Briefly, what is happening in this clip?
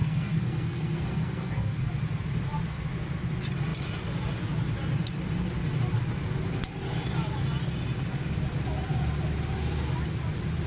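Suzuki Alto 1000cc carburetted engine running steadily at idle with its valve cover off, with scattered light metal clinks of a spanner on the rocker-arm adjusters as the tappets are set.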